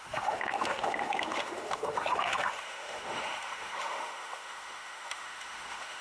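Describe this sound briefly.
Underwater water noise picked up by a submerged camera.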